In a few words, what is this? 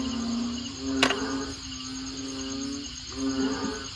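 cricket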